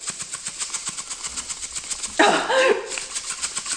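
A shaker jar of sesame seeds being shaken hard over a glass bowl: a fast, even rattle of seeds against the jar and falling onto the bowl and table. A short, strained vocal sound from the person shaking breaks in about two and a half seconds in.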